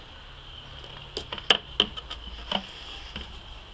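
A handful of sharp clicks and taps from hands working a plastic elbow fitting seated in a rubber grommet in a bucket, loudest a little under two seconds in. A steady high-pitched hum runs underneath.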